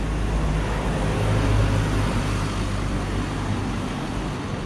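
City street traffic noise, led by the steady low hum of a motor vehicle engine running close by. It grows a little louder about two seconds in and eases off toward the end.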